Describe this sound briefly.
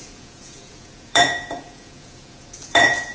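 Steel spoon beating thick gram-flour batter in a glass bowl: rapid scraping, clinking strokes against the glass.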